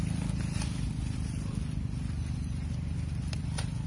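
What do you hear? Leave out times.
Grass and watermelon vines rustling, with a few brief crackles and clicks, as hands part the leaves and handle a young watermelon on the vine. Under it runs a steady low hum.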